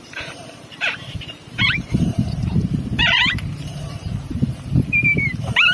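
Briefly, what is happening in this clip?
Newborn puppies squeaking and whimpering as they nurse: a string of short, high whines, some gliding up or down in pitch and some overlapping, scattered throughout.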